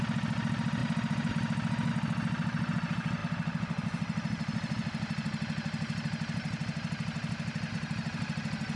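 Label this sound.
motorcycle engine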